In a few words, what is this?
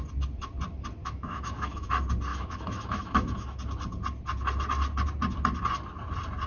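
scraping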